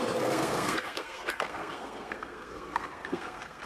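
Skateboard wheels rolling over rough pavement, loudest in the first second, then quieter with a few sharp clacks.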